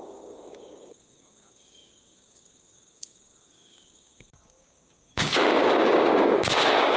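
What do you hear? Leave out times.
Several hunters' shotguns firing.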